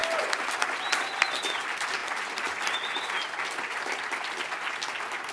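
Audience applauding, the clapping slowly dying down, with a few short voices calling out over it near the start and about two and a half seconds in.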